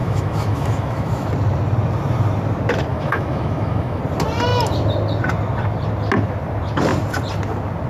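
Scattered sharp plastic clicks and taps from hands working a red Scotch-lock wire tap and a resistor lead, the loudest about six seconds in, over a steady low hum.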